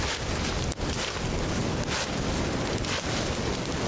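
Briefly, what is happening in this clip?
Wood campfire crackling, with a steady hiss and frequent sharp pops and snaps.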